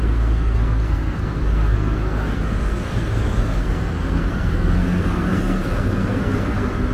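Steady outdoor city street ambience with a heavy low rumble and no clear single event.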